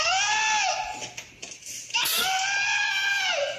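A man screaming "Ah!" twice, two long high-pitched yells, the second starting about two seconds in, heard from the played video's audio.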